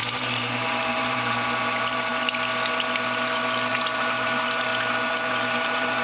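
Norwalk juicer's electric hydraulic press running under load as it squeezes a cloth-wrapped orange: a steady motor hum with a whine that comes in about half a second in. It cuts off near the end.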